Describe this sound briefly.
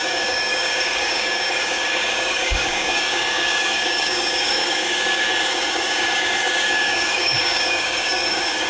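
A machine running steadily, a constant hum and whine with several fixed high tones that never change.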